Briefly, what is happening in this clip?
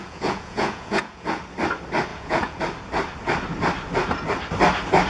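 BR Standard steam locomotive exhaust, led by Class 2 2-6-0 78018, chuffing as the train pulls away.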